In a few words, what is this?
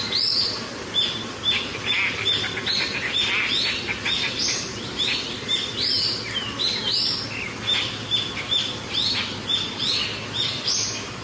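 birds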